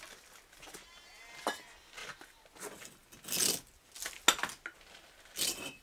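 Firebricks being pulled out of the bricked-up door of a salt-glaze kiln as it is opened after firing: a series of irregular clinks and scrapes of brick against brick, about a second apart, the loudest and longest a little past halfway.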